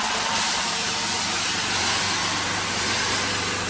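Tiger 2500-watt petrol generator's engine running steadily under the load of electric drills.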